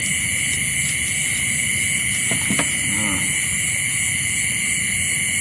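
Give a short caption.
Steady chorus of night insects, a constant high-pitched drone.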